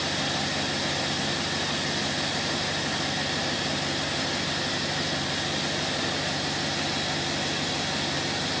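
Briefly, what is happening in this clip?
Test engine running steadily at an even speed on a used Rochester marine carburetor, a good core that needs a rebuild.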